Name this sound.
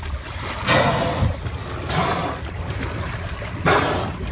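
killer whale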